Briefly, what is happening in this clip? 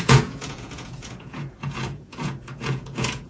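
A Phillips screwdriver working the motherboard screws out of a steel desktop PC chassis: irregular clicks and knocks of metal on metal and of handling, with a few louder knocks.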